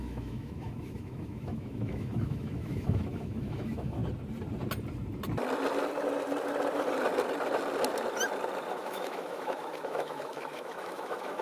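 Vehicle driving along a rough dirt track, heard from inside the cabin: a dense, low-pitched noise of engine and tyres. About five and a half seconds in, the sound changes abruptly. The low noise drops away, leaving a steadier hiss with a faint hum.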